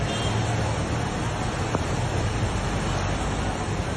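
Flash-flood torrent of muddy water rushing steadily, a loud, even rushing noise. A brief click about two seconds in.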